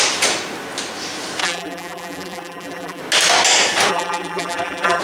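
Paper being handled and fed through the automatic document feeder of a Kyocera KM-C2525E copier: several short rustling swishes, the loudest about three and a half seconds in, as a feeder paper jam is deliberately provoked.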